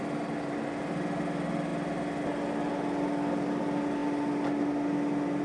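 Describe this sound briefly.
iRobot Roomba Combo j5+ and Eureka E10s robot vacuums running as they vacuum carpet and tile floor: a steady whirring hum of fan and brush motors.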